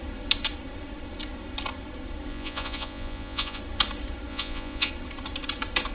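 Typing on a computer keyboard: irregular, quick key clicks, over a low steady hum.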